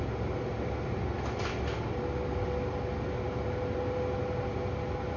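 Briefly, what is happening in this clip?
Cabin sound of a New Flyer XD40 diesel city bus on the move: a steady drivetrain whine over road and engine rumble.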